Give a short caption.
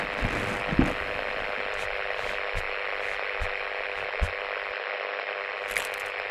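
Steady static hiss with a faint steady hum, broken by a few soft low thumps.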